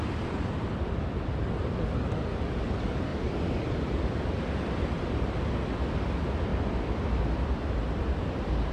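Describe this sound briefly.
Water pouring over a long, low weir at the lake's outlet and rushing into the channel below: a steady, even rush with no change throughout.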